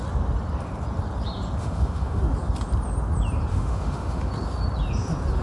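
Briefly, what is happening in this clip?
Outdoor ambience.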